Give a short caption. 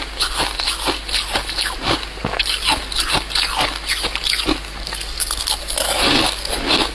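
Soft, fluffy frost ice being bitten and chewed: dense, rapid crunching and crackling.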